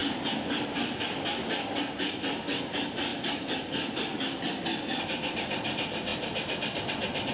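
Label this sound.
steam locomotive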